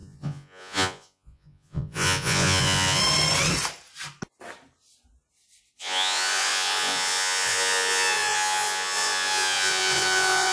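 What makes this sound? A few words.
router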